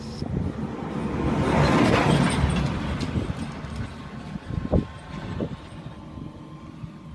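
A car driving past, its tyre and engine noise swelling to its loudest about two seconds in and fading away, followed by two short knocks about five seconds in.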